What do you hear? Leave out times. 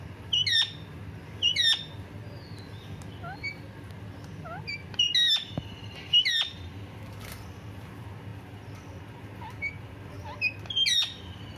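Rose-ringed parakeet screeching.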